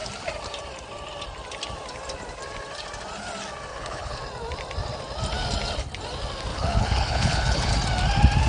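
Small 1/24-scale RC crawler's electric motor and gears whining, the pitch wavering up and down with the throttle, with scattered clicks and knocks from the truck working over rough ground. A low rumble grows louder from about seven seconds in.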